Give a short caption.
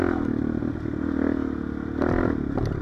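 Single-cylinder four-stroke dirt bike engine running under throttle on a trail.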